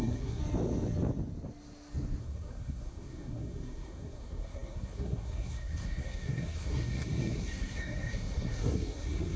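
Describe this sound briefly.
E-flite Carbon-Z Cub SS radio-control plane's electric motor and propeller droning in flight, the pitch wavering as the plane turns and passes.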